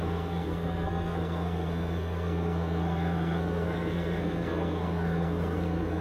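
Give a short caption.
Subcompact tractor's diesel engine running at a steady, unchanging speed.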